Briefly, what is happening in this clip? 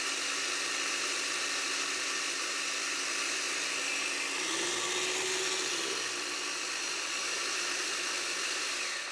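Kenwood kMix food processor's motor running steadily while flaxseed oil is drizzled into mayonnaise to blend it into a dressing.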